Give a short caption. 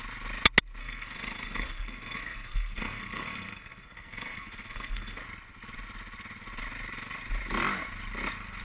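Off-road dirt bike engine running and revving up and down as it is ridden over rough trail, with rattling and scraping from the bike and a few sharp knocks.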